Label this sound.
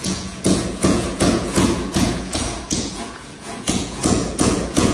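hammer and chisel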